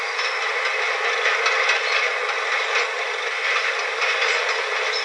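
A train running past on the rails: a steady wheel-and-rail noise with a few faint clicks.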